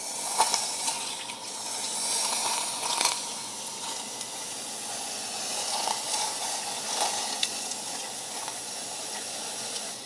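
Can of compressed air spraying its liquid propellant into a glass of water: a steady hiss with sizzling and crackling as the propellant boils off in the water and freezes it. The spray stops about ten seconds in.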